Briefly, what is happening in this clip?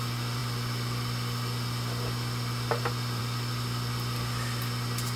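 Hot air rework station's blower running steadily with its heaters off, pushing air through the nozzle to cool the board and parts in the cool-down stage of the reflow profile. It sounds like a steady hum with an airy hiss.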